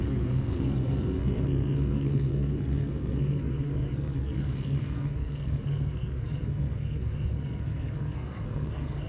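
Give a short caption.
Night insects, crickets, trill steadily in a high continuous pulsing tone.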